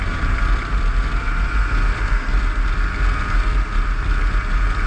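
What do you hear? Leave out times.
Snowmobile running at steady trail speed: a continuous engine-and-track drone with a high whine whose pitch drifts slightly up and down with the throttle, over a heavy low rumble.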